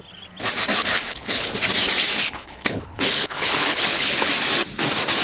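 Sandpaper rubbing on wood in a run of strokes, each a second or two long, with short pauses between them.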